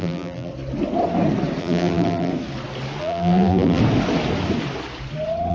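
Twin VESC-controlled brushless electric motors of a small homemade plywood boat whining under way, the pitch rising three times as the throttle comes up, over a rushing of water along the hull.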